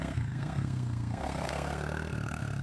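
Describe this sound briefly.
Small single-cylinder four-stroke Honda mini dirt bike engine revving up and down.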